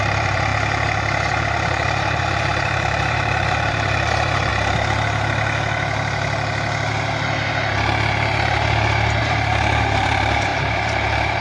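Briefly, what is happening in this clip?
Swaraj 744 XT tractor's three-cylinder diesel engine running steadily while it pulls a rotary tiller through the soil.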